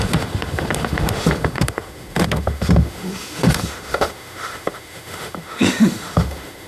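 Irregular knocks, taps and bumps of objects being handled and moved about, loudest about two and a half and three and a half seconds in.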